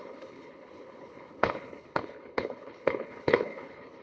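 Fireworks going off in the distance: a run of five sharp bangs, irregularly about half a second apart, starting about one and a half seconds in, each trailing off in a short echo.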